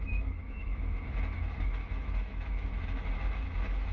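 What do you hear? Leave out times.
Rally car at speed heard from inside its stripped, roll-caged cabin: a heavy, constant engine and road rumble.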